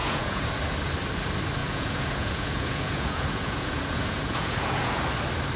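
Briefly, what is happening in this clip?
Steady rushing noise of a running 10-ton recirculating paddy rice dryer, with a low hum underneath.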